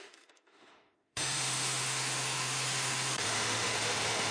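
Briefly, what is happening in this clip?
Table saw running with a pine board being cross-cut on a sled.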